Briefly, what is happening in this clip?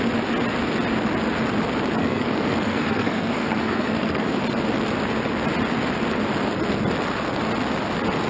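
FPV drone's electric motors and propellers droning steadily, heard through its onboard camera, with heavy wind rushing over the microphone.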